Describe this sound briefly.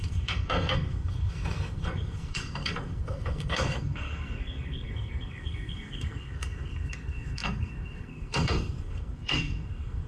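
Adjustable wrench clicking and clinking against the bolt and retainer of a truck's front brake caliper as it is tightened: irregular sharp metal clicks.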